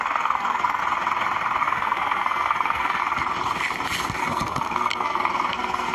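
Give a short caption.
Concrete transit mixer truck standing with its diesel engine idling, a steady, unchanging mechanical hum.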